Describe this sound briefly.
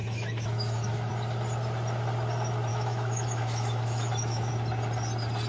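Heavy earthmoving machinery working: a steady, loud diesel engine drone with squealing from a crawler bulldozer's steel tracks.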